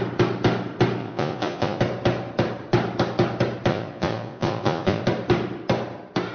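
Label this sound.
percussion instrument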